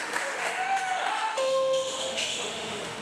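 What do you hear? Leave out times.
A basketball bouncing on a hard court during live play, with people's voices from around the court throughout.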